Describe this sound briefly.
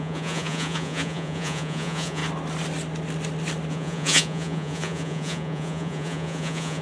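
Foam packing wrap rustling and crinkling as it is pulled apart and unfolded.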